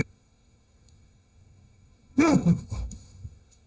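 A man's short wordless shout, rising then falling in pitch, about two and a half seconds in, followed by a few faint clicks.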